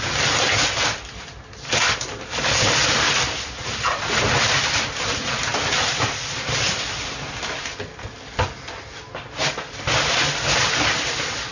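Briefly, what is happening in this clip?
Packaging being handled during an unboxing: plastic wrapping rustling and cardboard scraping in irregular bursts.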